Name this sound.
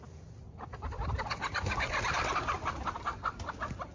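chicken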